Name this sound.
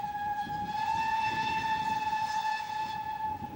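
steam whistle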